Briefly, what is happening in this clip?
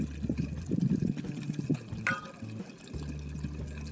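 Hot oil sizzling and crackling around a whole chicken deep-frying in a karahi.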